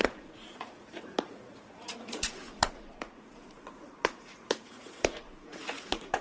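Baseballs smacking into catchers' leather mitts during bullpen pitching: about a dozen sharp pops at irregular intervals, some overlapping, the loudest a little under three seconds in.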